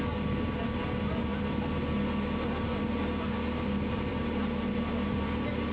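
Septic siphoning (vacuum) truck's engine and suction pump running steadily, a constant hum with several steady tones, as its hose draws water out of a flooded sewer manhole.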